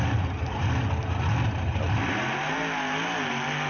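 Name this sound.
truck engine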